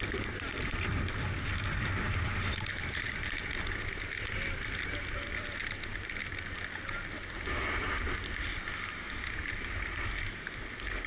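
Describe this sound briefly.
A snowboard sliding down a groomed run, its base and edges scraping over packed snow in a steady rushing noise.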